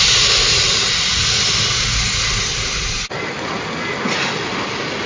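Marinated rump steak sizzling on the grate over hot charcoal: a dense hiss, loudest as the meat first goes down, easing off, then dropping suddenly to a quieter sizzle a little past halfway.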